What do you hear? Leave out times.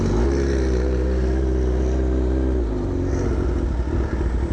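Kawasaki Ninja H2's supercharged inline-four motorcycle engine, run loud. It is revved up and held at steady revs several times, dropping back between, with a few short sharp cracks along the way.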